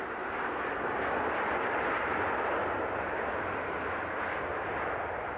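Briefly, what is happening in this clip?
Boeing 737-500's CFM56-3 jet engines roaring as the airliner rolls out after touchdown.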